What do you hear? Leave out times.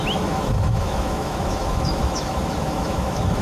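A small songbird singing outdoors.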